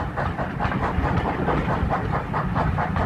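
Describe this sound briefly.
Passenger train hauled by a B1 steam locomotive, heard from an open carriage window while running: a steady rumble and clickety-clack of the coach wheels on the rails, with a fast, even beat throughout.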